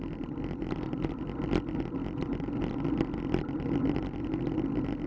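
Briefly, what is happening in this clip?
Wind buffeting the microphone and wheels rolling on a cracked concrete path: a steady rumble with frequent short knocks and rattles as the wheels cross cracks and slab joints.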